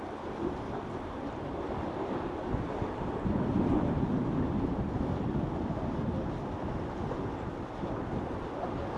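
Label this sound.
boat engine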